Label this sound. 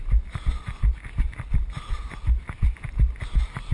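footsteps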